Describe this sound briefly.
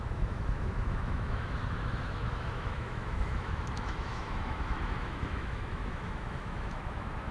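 Steady low rumble of idling diesel truck engines, unbroken.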